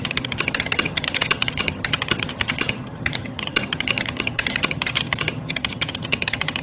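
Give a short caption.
Mechanical keyboard with Zuoce Pink Purple White linear switches (long-pole stems, lubed with Krytox 205 Grade 0 over the factory lube) being typed on continuously.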